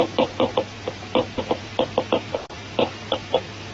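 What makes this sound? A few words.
stylus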